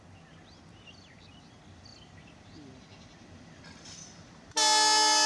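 An approaching freight train's diesel locomotive sounds its horn: a loud, steady multi-tone blast that starts suddenly about three-quarters of the way in. Before it, only faint open-air ambience with scattered bird chirps.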